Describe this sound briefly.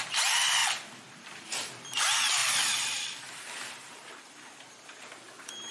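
Electric hand drill boring holes into a wooden board: several short runs, each with a whine that rises as it spins up and falls as it stops.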